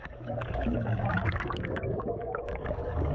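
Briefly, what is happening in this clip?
Scuba divers' exhaled breath bubbling from their regulators, heard underwater.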